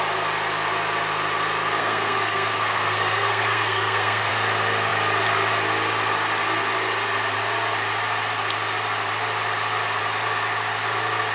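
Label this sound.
motorcycle engine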